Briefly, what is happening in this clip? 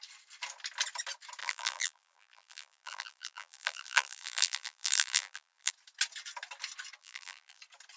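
Irregular metallic clinks, ticks and rattles of metal parts and tools being handled around an engine hung from a gantry-crane chain, coming in bunches with short gaps between them.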